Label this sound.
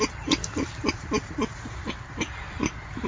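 pig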